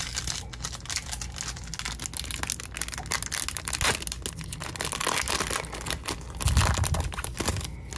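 Foil wrapper of a Topps baseball card pack being torn open and peeled back by hand: a dense, uneven run of crinkles and rips.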